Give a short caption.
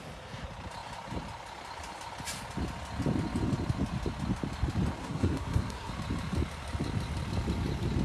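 McNeilus front-loader garbage truck working its carry can: the diesel engine revs under hydraulic load as the forks lift and cycle the can.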